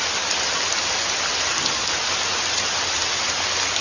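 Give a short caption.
Heavy rain falling steadily on window glass: an even hiss with scattered sharp ticks of single drops striking.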